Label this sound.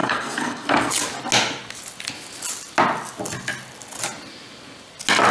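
sandpaper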